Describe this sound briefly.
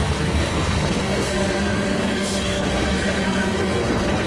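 Freight train of covered hopper cars rolling past: steady noise of steel wheels running on the rails.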